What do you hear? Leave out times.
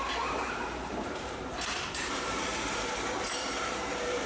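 Porcelain soup bowls clinking and knocking as they are set out and moved on a table, over a steady background rush.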